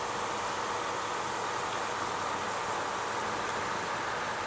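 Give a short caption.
1947 Mercury cabriolet's engine running steadily as the car is driven slowly around a lot.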